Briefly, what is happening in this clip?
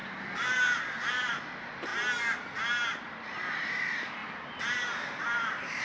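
A large flock of crows cawing, many harsh calls overlapping without a break.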